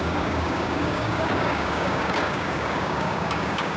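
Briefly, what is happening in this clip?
Two car doors of a Cadillac sedan slamming shut, the first one louder, under a steady engine idle rumble; a few light clicks follow later.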